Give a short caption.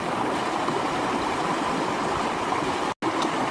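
Shallow river running over rocks in small rapids.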